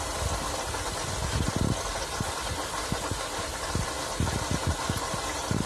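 Bosch Classixx 6 front-loading washing machine turning its drum in an anti-suds rinse: the extra rinse run when suds are detected. Water sloshes in the drum with a steady run, and there are irregular low thumps as the wet pillow tumbles.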